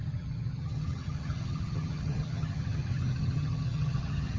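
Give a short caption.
A steady low engine hum, like a motor idling.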